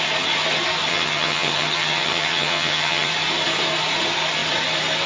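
Large sawmill band saw running, a steady high hiss and whir over a low constant hum.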